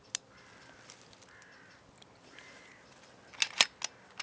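Crows cawing faintly in the distance, four calls over about three seconds. A single sharp click comes just after the start, and a quick run of loud clicks about three and a half seconds in.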